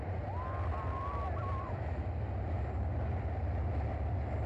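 Moncayo steel roller coaster train running along its track: a loud, steady rumble of the wheels on the rails with wind rushing over the microphone. A short high-pitched squeal rises and falls in the first two seconds.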